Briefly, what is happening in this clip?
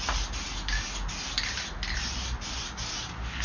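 Aerosol spray-paint can shaken.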